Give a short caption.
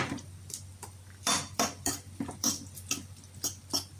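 Metal fork clinking and scraping against a ceramic plate in quick, irregular taps while mixing chopped corned beef with a raw egg.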